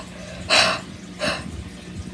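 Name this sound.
breathing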